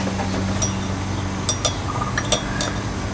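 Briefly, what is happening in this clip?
Glassware clinking as a glass hydrochloric acid reagent bottle is handled.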